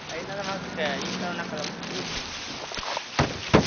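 Indistinct voices talking in the background, then a few sharp knocks near the end.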